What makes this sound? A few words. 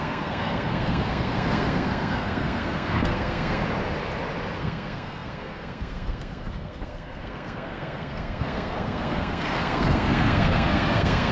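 surf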